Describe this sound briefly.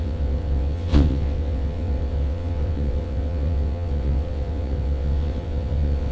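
Steady low hum of a window air conditioner running.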